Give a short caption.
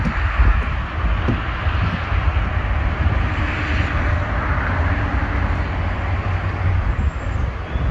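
Steady outdoor background noise: a low rumble with an even hiss over it and a few faint ticks.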